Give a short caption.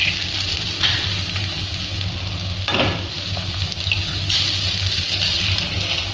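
Oil and masala sizzling steadily in a kadai as raw eggs are cracked in one after another.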